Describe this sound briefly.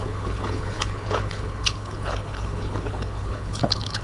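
Close-miked chewing, lip smacks and mouth clicks of people eating rice with fish and chicken curry by hand, in many short irregular sharp sounds. A steady low hum runs underneath.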